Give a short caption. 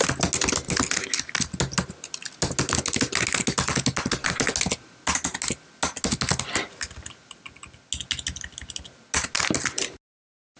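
Typing on a computer keyboard: runs of quick keystroke clicks with short pauses between them.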